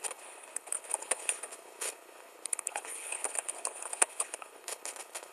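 Computer keyboard typing in quick runs of keystrokes with short pauses between them, stopping a little over a second before the end.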